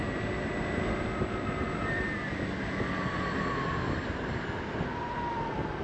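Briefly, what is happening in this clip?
Honda Click 160 scooter's single-cylinder engine running at a steady cruise under wind and road noise.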